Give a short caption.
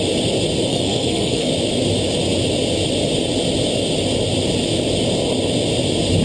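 Jet fighter's engines and rushing air, a steady loud noise heard inside the cockpit on final approach to an aircraft carrier.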